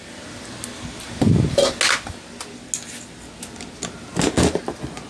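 A handful of metal clicks and knocks from a screwdriver and the metal parts of an electric fan motor being handled while its screws are taken out: a dull knock about one and a half seconds in with a sharp click just after, then a sharp double click about four and a half seconds in.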